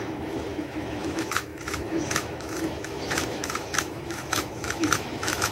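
A 3x3 Rubik's cube being turned by hand: faint plastic clicks of its layers snapping round, coming in quick irregular runs from about a second in.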